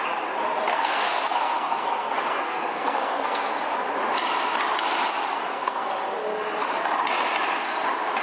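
One-wall racquetball rally: the hollow rubber ball is struck by strung racquets and smacks off the wall, a sharp knock roughly every second or so. Short high squeaks, likely sneakers on the court floor, sit between the hits.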